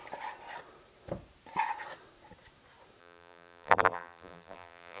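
Thinly sliced onion tipped from a plastic bowl into a bowl of sliced cucumbers, with soft rustling and a few light taps. About three and a half seconds in comes a single sharp knock, the loudest sound here.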